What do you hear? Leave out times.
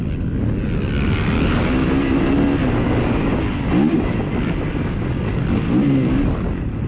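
Kawasaki KX450 four-stroke single-cylinder motocross engine under hard riding, its pitch rising and falling over and over as the throttle is opened and shut through corners, jumps and straights. It is heard from a camera mounted on the bike.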